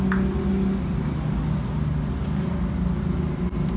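A steady low machine hum in the room, like a running motor, with a faint click about a third of a second in.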